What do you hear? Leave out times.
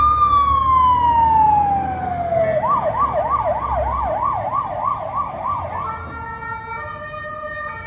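Fire and rescue vehicle sirens passing.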